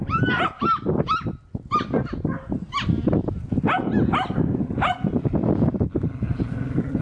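A litter of six-week-old puppies yapping and yipping, many short, high-pitched barks close together and overlapping, with a brief lull about one and a half seconds in.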